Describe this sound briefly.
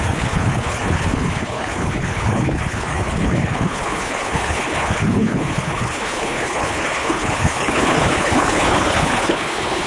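Small waterfall splashing down a rock face: a loud, steady rush of water.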